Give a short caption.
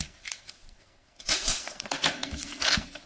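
Sheets of paper being handled and rustled, with the sharp clunk of a stapler driving staples through the paper several times.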